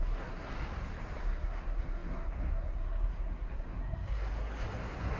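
Wind buffeting the microphone with a steady low rumble, over the hiss of small waves washing onto a sandy beach. The surf or wind swells brighter about four and a half seconds in.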